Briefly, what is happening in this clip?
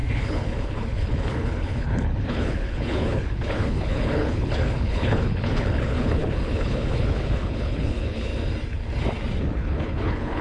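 Wind buffeting the microphone over the rush of knobby tyres on dirt as a Trek Roscoe 9 hardtail mountain bike is ridden over jumps, with a few knocks and rattles from the bike on bumps and landings.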